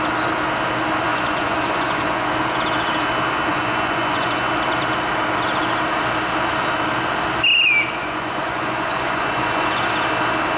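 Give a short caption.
Diesel engine of an X 74500-series metre-gauge railcar idling steadily at a station.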